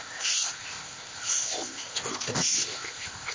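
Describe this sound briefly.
Concrete mixer running steadily with a low, even rumble.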